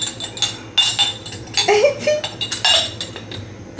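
A small glass honey jar, its glass lid and dipper clinking against it in a series of sharp knocks, several with a short glassy ring.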